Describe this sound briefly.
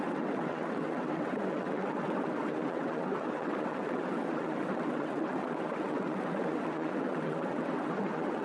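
Steady rush of stream water flowing around and over a hydraulic ram pump, with a few faint knocks.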